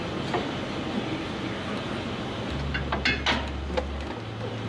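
Hand tools clinking and clicking against steel steering parts under a pickup truck, a few sharp taps over steady shop background noise, with a low hum coming in about halfway.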